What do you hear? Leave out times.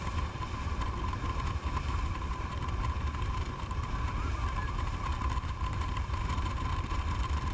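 Jet boat under way, its engine and water jet running steadily: a heavy low rumble with a steady high whine over a constant rush of noise.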